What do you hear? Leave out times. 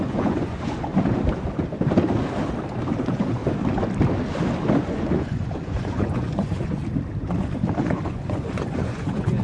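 Wind buffeting the microphone over choppy open water: an irregular rushing noise that swells and fades in gusts, with water splashing.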